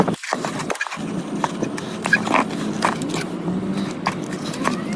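Scattered light clicks, scrapes and knocks of metal parts being handled: slide pins pulled out of a rusty Chevy Equinox front brake caliper mounting bracket and set down in a cardboard box.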